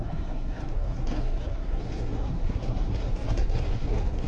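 Ride on the open upper deck of a moving double-decker sightseeing bus: a steady, loud rumble of the bus and traffic, with wind buffeting the microphone.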